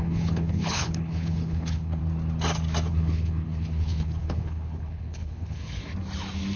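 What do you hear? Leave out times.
Blue painter's tape being pulled off the roll in several quick rasping rips and pressed down to hold the glass, over a steady low hum.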